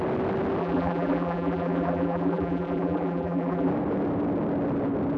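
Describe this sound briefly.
Motorcycle engine heard from on board at track speed.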